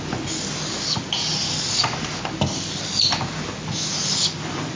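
Whiteboard marker drawing straight lines on a whiteboard: a series of scratchy, squeaky strokes, each under a second long, with sharp taps as the tip meets the board, the loudest about three seconds in.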